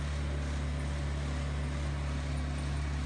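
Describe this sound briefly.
Vermeer D16x20 Series II horizontal directional drill's diesel engine running steadily.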